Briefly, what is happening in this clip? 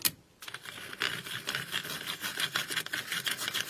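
Hand-crank pencil sharpener.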